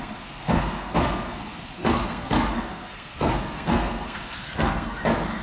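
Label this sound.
drum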